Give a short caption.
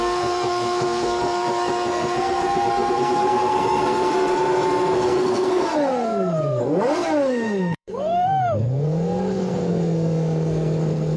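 Triumph sportbike engine revved at a standstill.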